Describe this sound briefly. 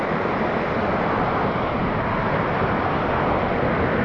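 Mountain stream water rushing: a loud, steady, even rush with no breaks.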